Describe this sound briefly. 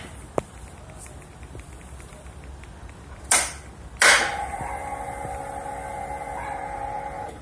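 Several sharp clicks and knocks.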